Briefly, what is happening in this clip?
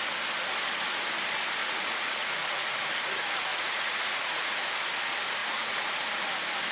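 Steady rushing hiss of water fountain sprays, falling as a curtain from the wings of a stainless-steel airplane sculpture and jetting across the pond surface at its base.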